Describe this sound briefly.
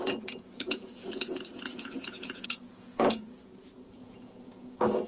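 Light clinks and taps of a glass hot-sauce bottle and a spoon against a small ceramic bowl as hot sauce is shaken into ketchup and stirred.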